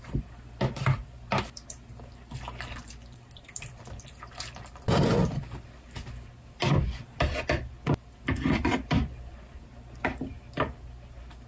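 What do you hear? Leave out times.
Light knocks and scrapes of a wooden spoon working cooked instant rice out of a plastic microwave-rice tray into a wooden bowl.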